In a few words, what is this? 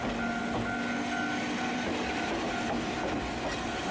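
level crossing alarm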